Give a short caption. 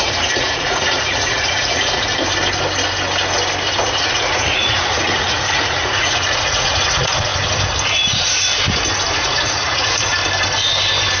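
Tap water running steadily through plastic tubing and a flow sensor, at about 12 litres a minute, with a steady low hum underneath.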